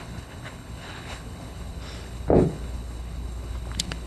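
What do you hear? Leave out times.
Three dull thumps of Bengal kittens landing on carpet after leaping at a toy.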